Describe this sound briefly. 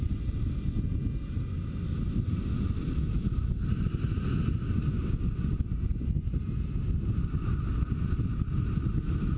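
Wind from a paraglider's flight buffeting the camera microphone: a steady, loud low rumble with a fainter rushing hiss above it.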